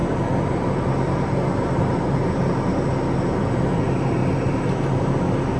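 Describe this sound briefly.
Steady cockpit drone of a Piper Meridian's single Pratt & Whitney PT6A turboprop engine and propeller in flight, heard from inside the cabin.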